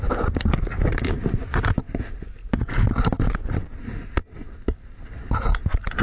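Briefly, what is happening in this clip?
Climbing a wooden pole hand over hand on metal steps: a dense, irregular run of knocks, clicks and scrapes as hands, gear and the body-mounted camera bump and rub against the wood and the steel cable.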